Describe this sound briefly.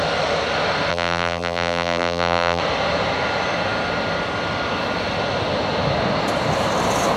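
The two CFM56-5B turbofan engines of an Airbus A321 run at taxi power: a steady jet rumble with a faint high whine.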